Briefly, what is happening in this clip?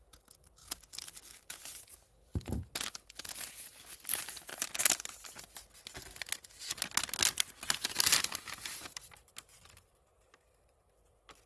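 Small packaging bags being handled and opened by hand: irregular crinkling, rustling and tearing of the packaging.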